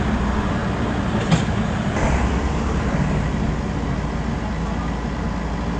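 Heavy diesel engines running steadily at low revs, with a single sharp knock about one and a half seconds in.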